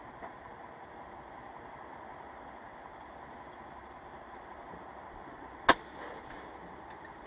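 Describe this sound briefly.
Steady road and engine noise inside a semi truck's cab at highway speed.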